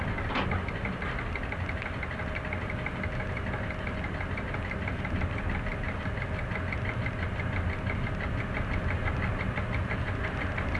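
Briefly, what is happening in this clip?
Class 731 diesel locomotive's engine running steadily, heard inside the cab.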